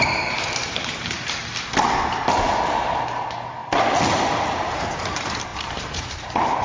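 Racquetball rally: the hollow rubber ball cracked by racquets and smacking off the court walls and floor, sharp impacts every second or so, each ringing on in the echoing enclosed court.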